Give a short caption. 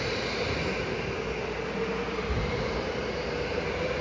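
Electric go-kart running at race pace: a steady motor whine over a continuous rush of tyre and air noise, its higher tones drifting slightly with speed.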